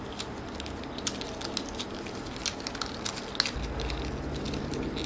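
Plastic drinking-straw segments of a homemade tangle toy clicking and rustling against each other in irregular small clicks as the toy is twisted in the hands.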